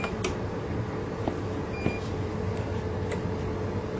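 UPS running on battery and sounding its power-failure alarm: two short high beeps about two seconds apart. Under them is a steady hum and fan noise, with a couple of faint clicks.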